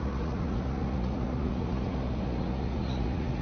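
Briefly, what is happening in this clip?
Passenger tour boat's engine running steadily while underway: a loud, even low drone with a rush of noise over it.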